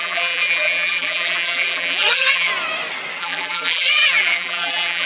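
Nitro-engined 1/10 radio-controlled touring cars running flat out past the microphone. Their high-pitched engine whine swells and then drops in pitch as each car goes by, loudest about one and a half seconds in and again about three and a half seconds in.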